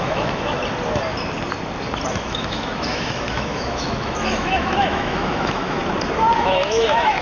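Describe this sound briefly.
A football being kicked and bouncing on a hard court, with players shouting during play.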